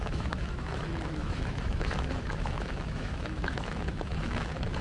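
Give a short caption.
Light rain falling, with scattered small ticks of drops over a steady low background noise.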